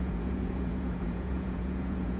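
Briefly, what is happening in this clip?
Steady low mechanical hum over an even hiss, like an appliance or fan running.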